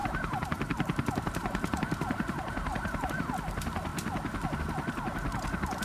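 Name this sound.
siren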